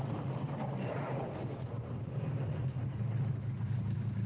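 Lamborghini Diablo's V12 engine running steadily at low revs.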